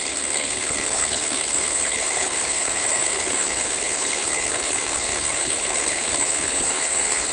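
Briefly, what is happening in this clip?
Hammer drill running steadily without a break as its masonry bit bores a hole down into a concrete slab.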